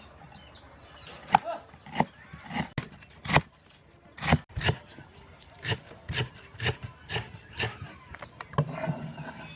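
Meat cleaver chopping lemongrass on a thick round wooden chopping block: a series of sharp knocks, about two a second, with a few pauses.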